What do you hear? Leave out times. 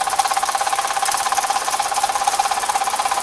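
Two small toy steam engines with oscillating cylinders running steadily on their boilers: a fast, even mechanical chatter with a hiss of steam and a steady high whine.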